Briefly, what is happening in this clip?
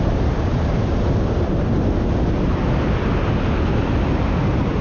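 Steady low rushing noise of wind buffeting the microphone.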